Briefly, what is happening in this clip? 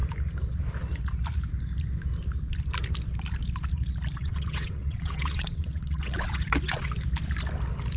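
Hands digging and groping in wet mud, with irregular squelches and small splashes of water, over a steady low rumble.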